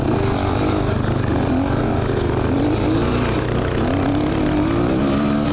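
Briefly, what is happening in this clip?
Dirt bike engine running under way, its revs rising and falling again and again as the throttle is worked over a rough, rutted dirt trail.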